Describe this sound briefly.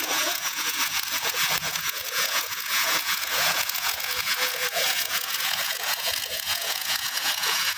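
Stick (shielded metal arc) welding with an E6013 electrode on a carbon-steel pipe-to-flange joint: the arc burns with a steady, continuous crackle and sizzle throughout.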